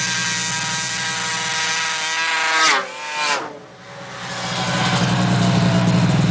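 Two high-revving two-stroke race snowmobiles, a 1998 Ski-Doo Mach 1 and a 1999 Polaris XCR 800, approach at full throttle and pass close by one after the other about two and a half and three and a half seconds in, each with a sudden drop in pitch. Their engine note then falls away as they speed off, and the sound cuts off abruptly near the end.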